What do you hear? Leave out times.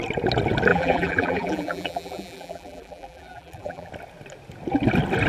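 Bubbling from a scuba diver's exhaled breath through the regulator, heard on the underwater camera.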